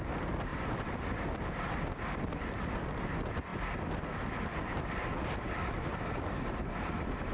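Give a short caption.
Steady wind rushing over the microphone of a camera mounted on a racing bicycle at race speed.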